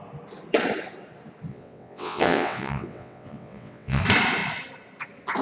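Squash rally: the rubber ball struck by rackets and smacking the court walls, a sharp hit every second or so, each echoing in the court.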